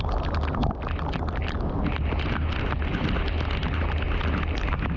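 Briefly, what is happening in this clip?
Heavy rain on a car driving through city traffic. A steady rushing noise is dotted with many small sharp taps, over a constant low rumble from the car's road and engine noise.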